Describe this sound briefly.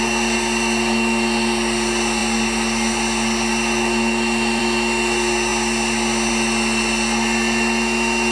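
Pantograph engraving machine's spindle motor running at a steady speed with a constant hum and whine while the cutter engraves lettering into wood.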